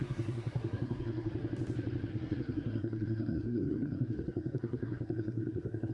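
Motorcycle engine running at low revs close by, with a rapid, even pulse.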